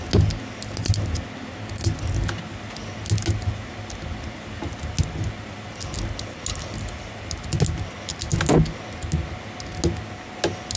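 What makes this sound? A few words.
plastic bricks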